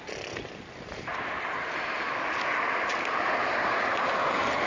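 Street traffic noise: a passing vehicle's steady rushing sound that sets in about a second in and grows slowly louder.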